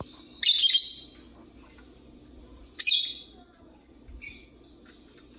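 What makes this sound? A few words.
lovebird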